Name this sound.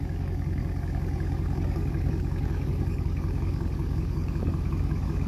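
car engine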